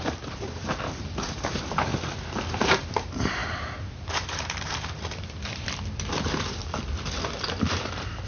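Plastic packaging being handled: irregular crinkling and rustling with small clicks and knocks throughout.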